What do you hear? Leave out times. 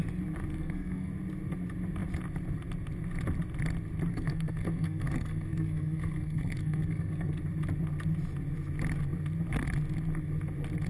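Toyota Hilux 4WD engine running steadily, heard from inside the cab, with frequent knocks and bangs as the vehicle jolts along a rough bush track.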